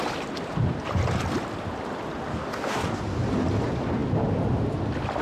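Shallow river water rushing over rocks and splashing around a person's legs as he wades through a riffle, towing a plastic kayak on a rope, with several louder splashes from his steps.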